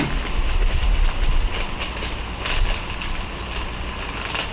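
Metal transmission parts being handled on the bench: a louder knock right at the start, then scattered clicks and knocks as the new bearing and main-shaft parts are worked.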